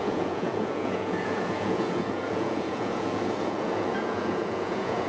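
Electric commuter train running past a station platform at speed: a steady, loud rush of wheels on rails with a few faint high squeals.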